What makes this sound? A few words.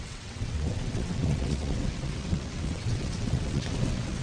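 thunderstorm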